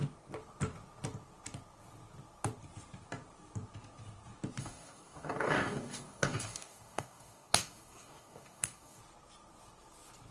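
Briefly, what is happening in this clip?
K'nex plastic rods and connectors being handled and snapped together: irregular sharp clicks and light rattles.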